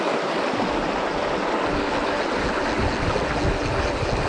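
Rushing water of a shallow river riffle, a steady hiss, with a low uneven rumble joining about half a second in.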